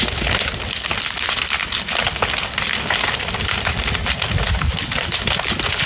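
Large fire in a wooden waste-bin shed, crackling with many sharp irregular pops over a low rumble.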